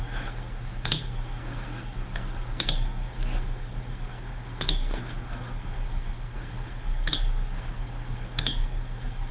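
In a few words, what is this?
computer mouse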